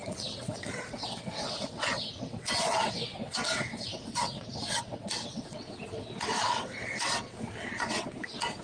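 Metal ladle stirring a thin fish and potato curry in a large metal karahi, knocking and scraping against the pan in a series of irregular clinks from about two and a half seconds in.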